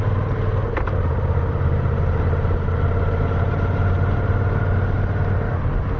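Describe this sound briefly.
Moto Guzzi V7's air-cooled V-twin running steadily while the bike cruises along a road, heard from on board.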